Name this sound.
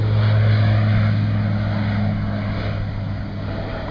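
airplane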